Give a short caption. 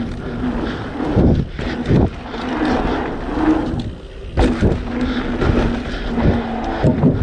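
YT Decoy electric mountain bike ridden fast down a dirt jump line: tyres rolling on dirt and rushing wind on the microphone, with a steady hum underneath.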